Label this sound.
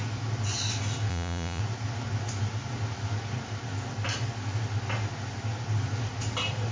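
spoon and pot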